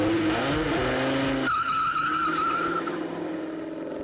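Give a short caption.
Car engine revving with rising pitch.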